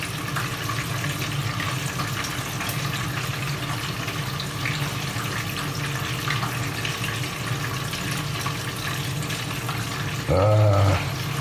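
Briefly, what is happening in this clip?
Steady low background noise with a faint hum.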